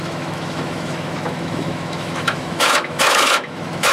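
An engine idling steadily in the background, with three short, loud hissing bursts close together near the end.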